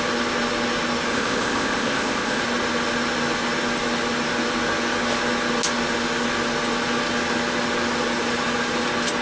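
Steady background hum and hiss with a constant low tone, unchanging throughout, and one sharp click a little past halfway.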